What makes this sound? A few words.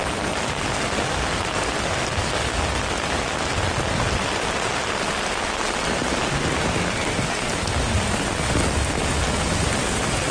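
rain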